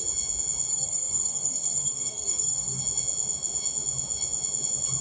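Steady high-pitched trill with a faint quick pulse, over a quiet background hiss.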